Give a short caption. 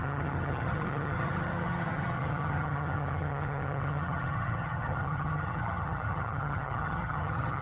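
A dirt modified's GM 602 crate V8 heard from inside the cockpit at racing speed.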